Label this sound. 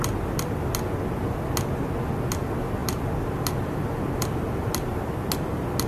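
clicking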